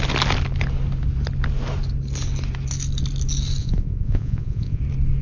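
Thin plastic bag crinkling and rustling in irregular bursts as hands handle a lure over it, with a steady low hum underneath.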